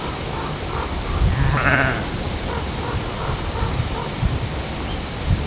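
A sheep bleats once, briefly, about one and a half seconds in.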